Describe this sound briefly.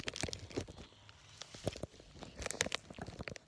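Dry dead sticks crunching and crackling as they are handled and snapped, in irregular sharp cracks.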